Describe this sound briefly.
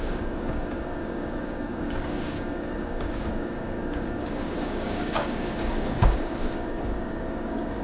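A few light knocks and taps from a door and a small floor-mounted door stop being handled on a tile floor, over a steady background hum.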